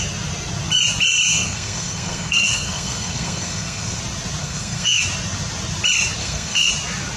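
Flameback woodpeckers giving short, sharp calls, seven in all, some in quick pairs and others a second or more apart. A steady low rumble of background noise runs underneath.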